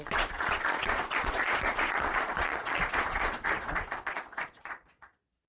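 Audience applauding, the clapping thinning out and then cutting off suddenly near the end.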